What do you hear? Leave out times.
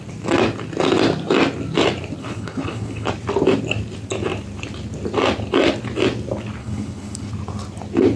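Close-miked chewing of meatballs and flat rice noodles in spicy broth.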